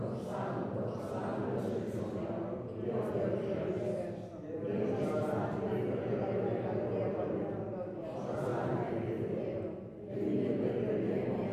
Eucharistic celebration of the Roman Catholic Church on a conventional monday.
C/ BON PASTOR, Barcelona, Spain